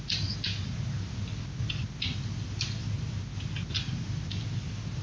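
Computer keyboard keys tapped one at a time: about ten light clicks at an uneven pace as a password is typed, over a low steady hum.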